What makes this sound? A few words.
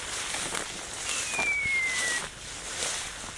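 whistle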